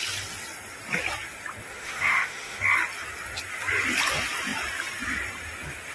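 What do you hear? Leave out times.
Sea waves washing in among shore rocks.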